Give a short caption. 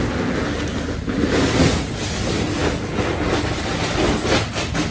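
A nylon backpack being handled: zipper and fabric sounds.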